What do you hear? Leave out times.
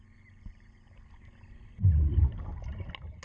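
A diver breathing through a regulator underwater: a short hiss on each inhalation.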